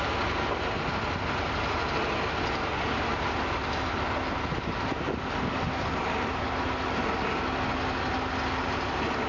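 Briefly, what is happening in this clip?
Steady running of construction-site machinery: an engine's constant hum under a broad, even noise.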